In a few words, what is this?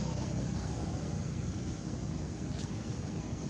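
ambient noise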